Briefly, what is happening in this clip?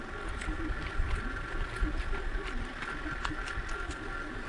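Eating at a table.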